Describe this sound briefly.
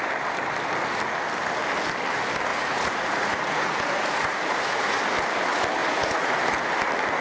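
Audience applauding: a long, steady round of clapping.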